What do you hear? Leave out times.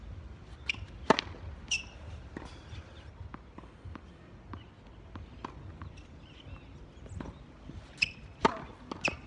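Tennis ball bouncing on a hard court and being struck by a racket on serves.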